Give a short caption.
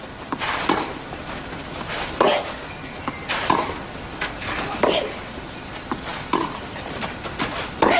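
Long baseline tennis rally on a clay court.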